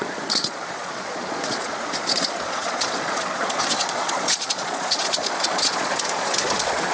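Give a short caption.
Footsteps clicking irregularly on the metal treads of a wire-mesh swing bridge, over a steady rush of running water.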